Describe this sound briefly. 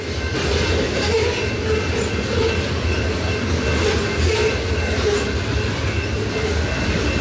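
Loaded covered hopper cars of a grain train rolling past close by: a steady low rumble with the steel wheels clacking over rail joints.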